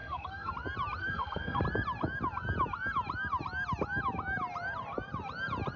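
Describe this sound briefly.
Several vehicle sirens sounding at once.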